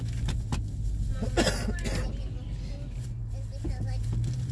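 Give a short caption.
A 2004 Chevrolet Tahoe's V8 engine and road noise heard from inside the cabin while driving slowly.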